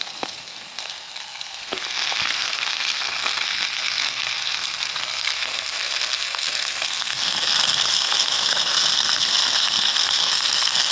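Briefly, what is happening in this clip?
Burgers sizzling in a frying pan over a wood gas stove.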